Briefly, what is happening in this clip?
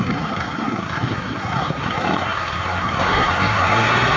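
Kubota M6040SU tractor's diesel engine running steadily under load while pulling a disc plough through a stubble field, mixed with the grinding of the discs through the soil.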